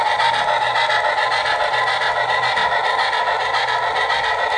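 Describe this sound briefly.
HO-scale model passenger train running past, its coaches rolling along the track with a steady whirr that carries two faint steady tones.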